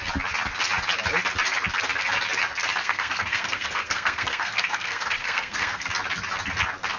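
Studio audience applauding steadily as the guests come onstage.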